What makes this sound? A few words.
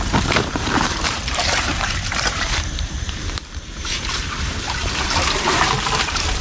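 water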